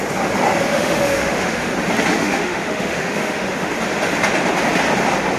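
Electric passenger trains passing beneath an overhead bridge: a loud, steady noise of wheels and coaches running on the tracks.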